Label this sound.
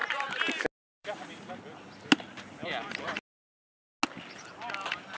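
crowd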